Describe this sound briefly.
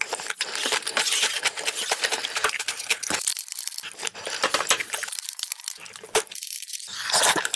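Close-miked eating sounds of black bean sauce (jjajang) noodles and rice: a dense run of wet chewing clicks and mouth smacks.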